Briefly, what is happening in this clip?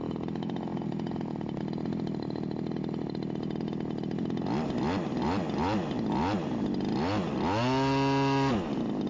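GF26I two-stroke gasoline model-aircraft engine running and spinning its propeller. It idles.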